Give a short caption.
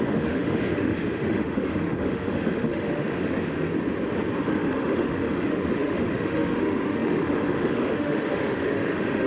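Freight train tank cars rolling past close by: a loud, steady rumble of steel wheels on rail.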